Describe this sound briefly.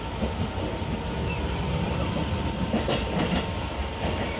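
Shin-Keisei 8800 series electric train heard from inside the car while running.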